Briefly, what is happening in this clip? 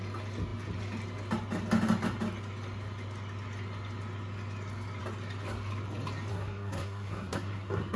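Angel twin-gear juicer running with a steady low hum while pear pieces are pressed into it with a wooden plunger, giving irregular sharp cracks and crunches as the gears crush the fruit.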